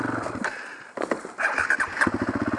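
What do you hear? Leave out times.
Enduro dirt bike engine running at low revs with a steady, evenly pulsing firing note.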